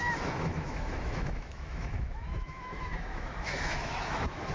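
Gemini roller coaster train running at speed: a loud, steady rush and rumble of wheels and wind, with riders screaming twice.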